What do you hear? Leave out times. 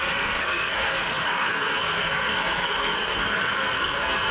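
Air ambulance helicopter running on the ground with its rotor turning: a steady turbine hiss and whine with rotor noise.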